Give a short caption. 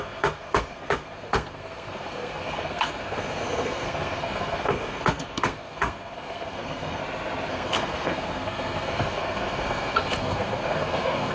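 Sharp hammer-like blows, in quick clusters of two to five, as a block of palm wood is knocked and fixed into the metal cup chuck of a homemade lathe. A steady hum runs underneath.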